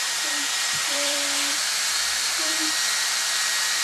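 The bubble robot's small electric motor and fan running in a test, a loud, steady whirring hiss.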